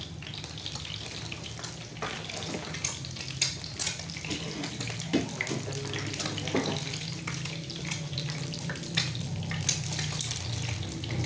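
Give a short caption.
Eggs frying in oil in a pan, a steady sizzle, with scrapes and taps of a black spatula against the pan as the eggs are turned and pushed about.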